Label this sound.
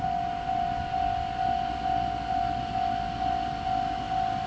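crossing alarm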